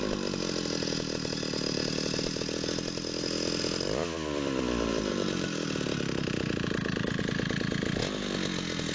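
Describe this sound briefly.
Stihl 075AV large two-stroke chainsaw running on the table with no bar or chain fitted. It holds a steady idle and is blipped up to speed several times, each rev climbing sharply and falling back to idle. The running shows the saw starts and idles well.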